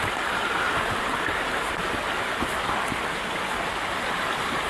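A small woodland stream running steadily, with a few faint clicks, the sharpest about two seconds in.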